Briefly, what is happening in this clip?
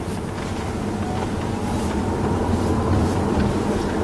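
Cabin noise inside a Tesla Model S electric car driving slowly on a local road: a steady low road and tyre rumble, with a faint whine rising in pitch as the car picks up speed.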